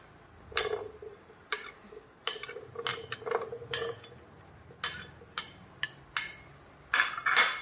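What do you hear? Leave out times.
Steel spoon knocking and scraping against a ridged glass bowl as mango pieces are pushed off into a blender jar: a string of sharp, irregular clinks, some leaving a brief ring.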